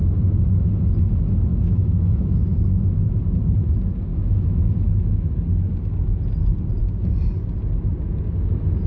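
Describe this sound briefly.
Car driving along the road: a steady low rumble of tyres and engine.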